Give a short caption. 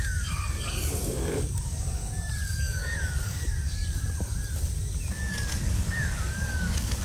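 Small birds calling continuously.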